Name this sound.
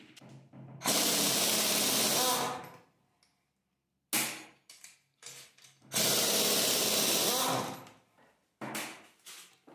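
air tool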